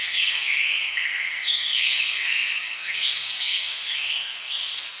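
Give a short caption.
Many small birds chirping and twittering together in a dense chorus of short, overlapping, high falling calls.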